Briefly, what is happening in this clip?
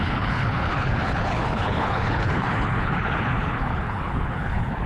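Steady outdoor background noise with a fluttering low rumble, the kind left by wind on the microphone and passing traffic.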